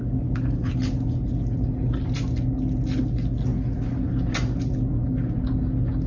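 Close mouth sounds of eating spicy noodles: wet slurps and chewing smacks, a scatter of short sharp clicks, the sharpest about four and a half seconds in.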